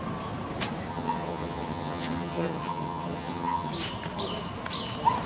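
Forest ambience of small birds calling: short, high chirps repeated about every half second, with some lower single notes and a few faint clicks.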